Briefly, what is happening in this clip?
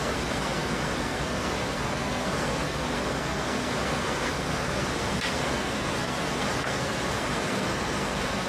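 Steady rushing of water churned up by the propellers of a river cruise ship in a canal lock.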